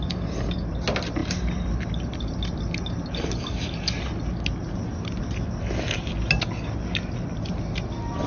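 Eating sounds: biting and chewing meat off a braised pork leg held in the hands, with scattered clicks of spoons and dishes. A steady low hum runs underneath.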